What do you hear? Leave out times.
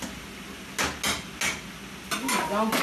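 Pots and utensils clattering at a kitchen stove.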